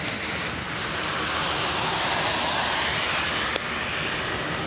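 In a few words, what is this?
jet engine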